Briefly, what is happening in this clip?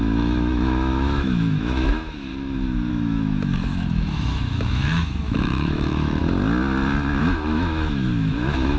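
Yamaha YZ250F four-stroke single-cylinder motocross engine heard from on the bike, revving hard and dropping back again and again as the rider accelerates, shifts and shuts the throttle around the track.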